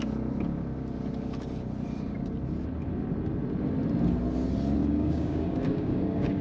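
Car engine and tyre noise heard from inside the cabin as the car drives along, the engine note climbing a little about halfway through as it speeds up, with a few light clicks and rattles.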